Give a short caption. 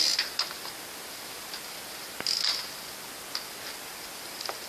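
Irregular sharp clicks and light rattles from a bicycle and the camera mounted on it as it rides, over a faint high hiss.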